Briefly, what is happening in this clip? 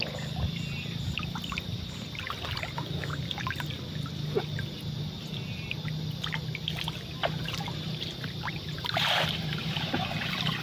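Water trickling and dripping as a man wades and handles a wet nylon cast net.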